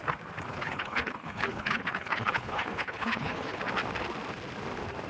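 Kathiyawadi horse's hooves clattering on an asphalt road at the fast ambling revaal gait, a quick uneven run of sharp clicks, over rumbling wind noise on the microphone.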